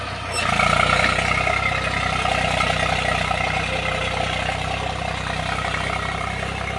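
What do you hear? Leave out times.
Eicher tractor's diesel engine running under load as it hauls a cage-wheeled puddler through mud.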